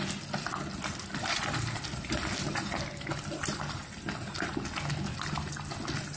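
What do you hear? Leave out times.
Thick jaggery and coconut-milk payasam with sago bubbling in a pot while a wooden spoon stirs it, giving many small irregular pops and plops.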